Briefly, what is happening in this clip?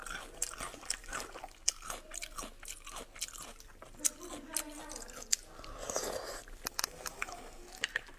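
Close-miked mouth sounds of a woman eating braised beef bone marrow: chewing and sucking the soft marrow, with many short sharp clicks and smacks throughout. A steady low hum runs underneath.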